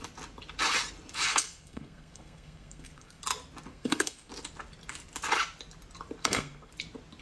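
Close-miked eating: biting and chewing a piece of spicy crab leg, with irregular sharp crunches and wet smacks.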